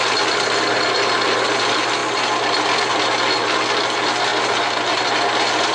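Atlas/Craftsman 12-inch metal lathe running in forward with the leadscrew driving the carriage on a thread-cutting pass: steady gear-train noise over a low, even motor hum.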